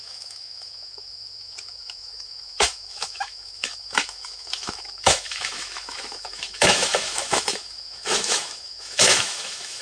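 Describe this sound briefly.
Dry palm fronds and fibrous rotting palm wood crackling and snapping as they are stepped on and torn apart.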